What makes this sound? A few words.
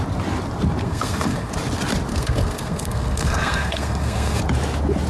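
cardboard boat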